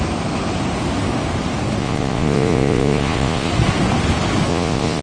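Sea surf breaking and washing over the shallows, with wind buffeting the microphone. A short wavering call rises over it about halfway through, and the sound cuts out for an instant near the end.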